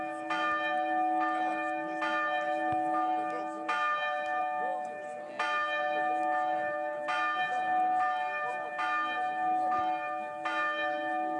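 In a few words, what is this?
church bell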